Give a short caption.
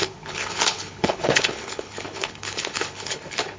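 Clear plastic shrink-wrap being picked at and peeled off a steelbook case by hand: irregular crinkling and crackling of the cellophane.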